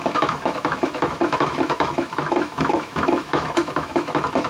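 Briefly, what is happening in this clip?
Rapid stirring of soap oils in a plastic measuring pitcher.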